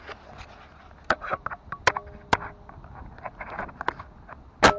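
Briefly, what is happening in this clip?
Handling noise of a camera being grabbed and set back upright on a boat deck: a string of knocks, clicks and scrapes.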